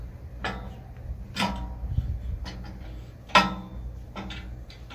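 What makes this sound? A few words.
tractor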